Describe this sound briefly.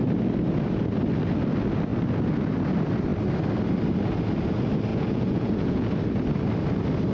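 Honda CB1300SB inline-four motorcycle cruising at a steady speed, its engine and road noise under a constant wind rush buffeting the microphone.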